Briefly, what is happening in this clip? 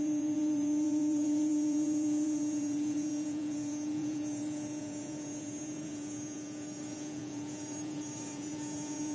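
Blue Elephant 2131 ATC CNC router's spindle running with a steady whine while the bit cuts into an acrylic sheet, the cutting noise rising and falling as it moves.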